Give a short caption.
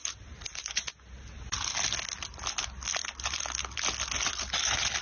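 Hands handling plastic-sleeved photocards and packing materials in a cardboard mailer box.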